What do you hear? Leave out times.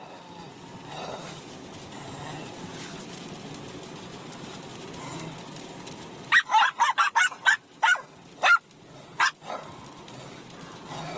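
Two Bichon Frise dogs, a puppy and an older dog, barking and yapping at each other while play-fighting.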